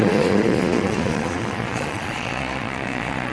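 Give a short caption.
Outdoor vehicle engine noise.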